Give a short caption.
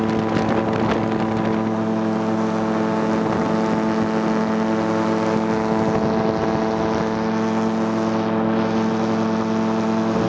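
Quicksilver GT-500 ultralight's engine and propeller running at steady takeoff power, heard from inside the open, doorless cabin.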